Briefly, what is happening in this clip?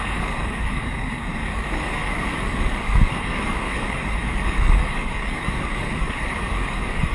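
Steady wind rush over the microphone of a camera on a road bicycle coasting downhill at speed, with a low rumble of tyres on asphalt and a few brief knocks from bumps in the road.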